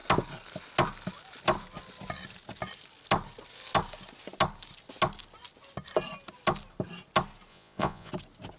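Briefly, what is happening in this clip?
A cleaver chopping lemongrass stalks on a round wooden chopping block.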